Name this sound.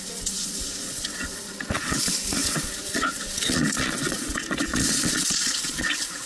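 rustling grass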